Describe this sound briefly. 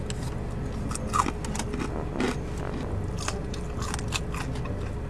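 Close-up chewing of crispy fried spicy chicken wings, with scattered crisp crunches, over a steady low hum.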